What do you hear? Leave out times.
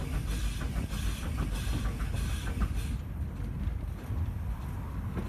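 Steam locomotive working uphill, with steady rhythmic exhaust beats over the rumble of its wheels on the rails.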